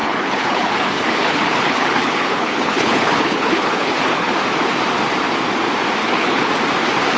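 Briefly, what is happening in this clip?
Muddy floodwater rushing fast down a creek swollen by flash flooding, a steady, unbroken rush of water.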